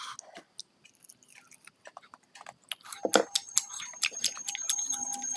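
Close-up chewing of mutton curry and rice eaten by hand: quiet at first, then a quick run of wet mouth clicks and smacks from about three seconds in.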